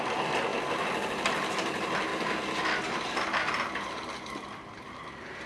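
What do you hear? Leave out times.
Exercise bike flywheel whirring as it spins, with the taped hub of a small AC ceiling fan motor pressed against it and turned by friction as a generator.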